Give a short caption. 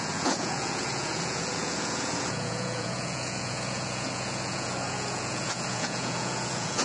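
Sonalika tractor's diesel engine running hard under load, hauling a loaded trailer through deep loose soil.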